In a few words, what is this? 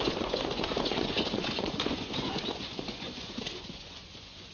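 horse hooves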